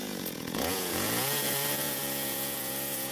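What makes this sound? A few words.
chainsaw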